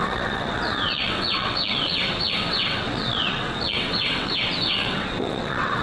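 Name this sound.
songbird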